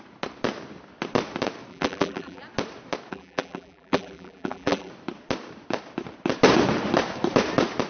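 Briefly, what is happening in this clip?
Aerial fireworks going off overhead.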